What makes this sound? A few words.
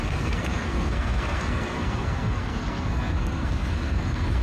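traffic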